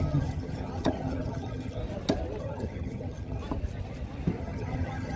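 A large knife chopping through a barracuda on a wooden log chopping block: three sharp chops about a second and a quarter apart in the first half, then only a couple of light knocks.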